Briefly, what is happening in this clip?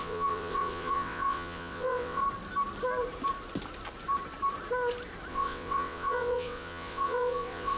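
Birds calling in the bush: runs of short repeated notes at two pitches, a higher and a lower one, go on throughout, with scattered higher chirps over them.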